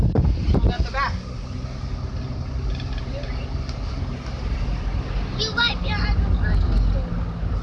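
Car engine running at a steady pitch with road noise, heard from inside the cabin while driving uphill.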